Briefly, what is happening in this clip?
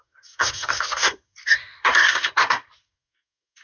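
Scouring pad scrubbing the greasy metal exhaust heat shield of a BMW E30 motor mount, in bursts of strokes with pauses between.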